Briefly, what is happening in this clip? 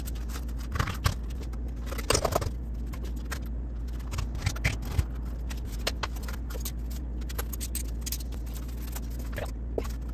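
Scattered light taps, clicks and scrapes of a strip of foam insulation board being handled and cut with a knife, over a steady low hum.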